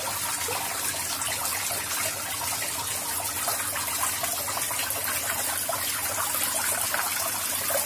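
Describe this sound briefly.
Small decorative garden fountain, water pouring steadily from a tier into a stone basin and splashing.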